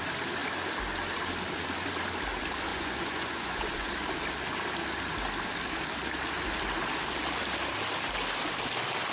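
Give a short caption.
Fast-flowing woodland stream rushing over rocks and through fallen branches in small white-water cascades: a steady, full rush of water.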